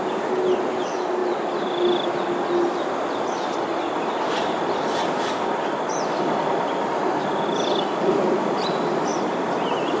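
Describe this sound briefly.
Outdoor ambience: a steady wash of background noise under a high, steady insect buzz, with scattered short bird chirps throughout.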